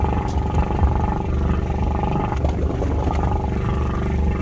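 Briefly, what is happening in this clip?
Steady low rumble with a steady hum, as from a boat's engine at sea, while a fishing reel is wound in against a small fish on the line.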